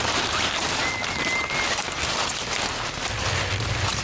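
Large broccoli leaves and stems rustling and crackling as they are handled and pulled during picking: a dense run of crisp crackles and clicks.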